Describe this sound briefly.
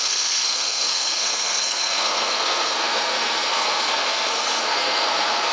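Pacemaker lathe running with a titanium brake bell spinning in the chuck while a carbide tool turns down its diameter in light cuts. A steady machine noise with a high-pitched whine and squeal.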